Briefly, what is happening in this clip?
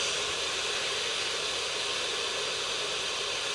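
Small hot air gun blowing steadily, shrinking heat shrink tubing over a wire soldered to a chip pin.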